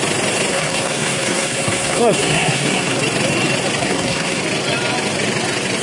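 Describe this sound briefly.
Busy street ambience: vehicle engines idling under the chatter of a crowd.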